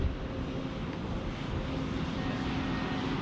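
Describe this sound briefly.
Steady low rumble of road traffic, with a few faint held tones above it.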